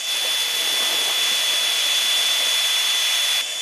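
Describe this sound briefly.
Paint stripper fizzing as it foams and lifts old paint off a diecast model car body, a quiet hiss. This is set between stretches of a steady low machine hum.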